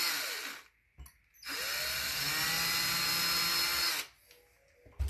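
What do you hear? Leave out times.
Ryobi cordless drill running a small bit into the wooden ladder rail in three short runs, the motor whining up to speed and winding down each time, to bore a shallow pilot hole for a hanger nail.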